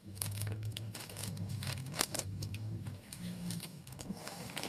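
Plastic candy cane wrapper crinkling and tearing as it is handled and opened, a run of irregular crackles, with a low hum for about the first three seconds.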